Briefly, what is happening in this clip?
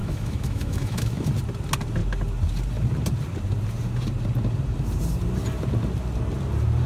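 Inside a car cabin while driving slowly over snow: a steady deep rumble of engine and tyres, with a few sharp clicks and knocks now and then.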